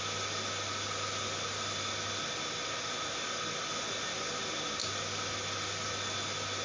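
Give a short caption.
Pancakes cooking in a covered frying pan on the hob: a steady hiss.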